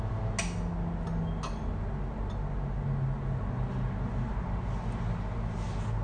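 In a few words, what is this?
dishes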